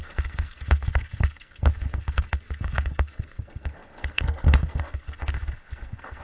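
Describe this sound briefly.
Wind buffeting the microphone of a Drift HD action camera on a mountain biker descending a dirt trail at speed, with the tyres on the dirt and the bike rattling and knocking over bumps.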